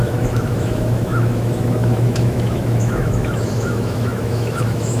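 Birds chirping in the woods, short repeated calls, over a steady low hum.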